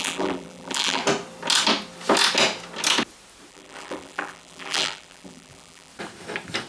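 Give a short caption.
A run of sharp wooden clicks and knocks from a handmade wooden cabinet lock being put back together and worked by hand, its wooden parts clacking against each other.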